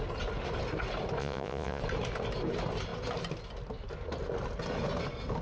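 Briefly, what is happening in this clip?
Steel gantry hoist being rolled over gravel on its wheels: continuous crunching and rattling with many small clanks as the hanging chain hoist swings.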